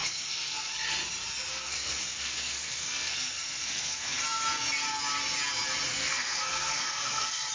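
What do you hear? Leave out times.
Handheld angle grinder running with its disc pressed against a welded steel frame: a steady abrasive grinding with faint whistling tones that come and go.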